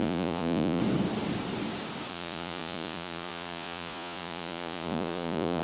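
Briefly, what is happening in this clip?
Thunder rumbling in two long swells.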